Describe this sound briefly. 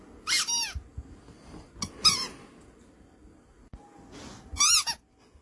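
Rubber squeaky toy squeaked as a ferret bites and carries it.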